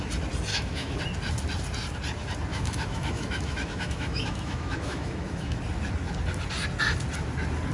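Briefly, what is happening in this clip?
Miniature Schnauzer panting, with scattered light clicks throughout.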